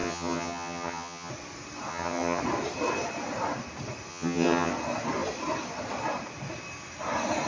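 SL-V8 pulp-molding grooving machine running, its cutting heads cutting V-grooves in paper-pulp moulded parts with a noisy hiss and a faint high whine. The noise swells and fades every couple of seconds.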